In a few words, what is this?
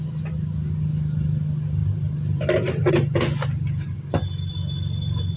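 wooden spoon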